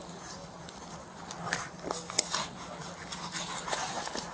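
Handcuffs being unlocked with a key and taken off the wrists: scattered light metal clicks and rattles, busier in the second half.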